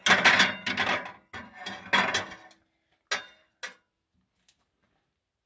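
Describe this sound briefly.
Metal kitchen tongs clacking and scraping against plates as asparagus spears are laid on them, in short clattering bursts. A couple of single clicks follow.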